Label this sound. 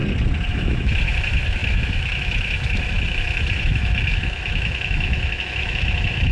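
vehicle engine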